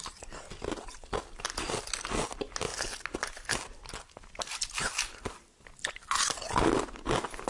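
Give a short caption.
Ice cubes bitten and chewed close to the microphone.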